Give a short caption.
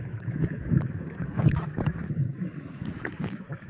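Muffled underwater sound from a submerged camera: low churning and gurgling water with scattered sharp clicks.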